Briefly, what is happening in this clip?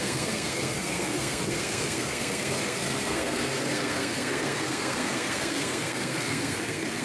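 Märklin H0 model of a BR 74 steam locomotive running with a freight train: a steady hum and rattle of the model's motor and wheels on the track.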